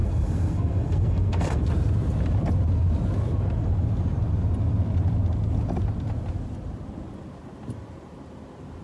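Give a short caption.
A Mini's engine and road noise heard from inside the cabin.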